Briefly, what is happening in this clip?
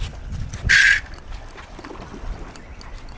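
Fishing reel being cranked against a hooked fish on a bent rod, with scattered light clicks.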